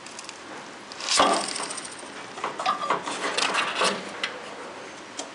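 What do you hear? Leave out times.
Handling noise as a refrigerator's defrost drain tube is pushed back onto its drain nub.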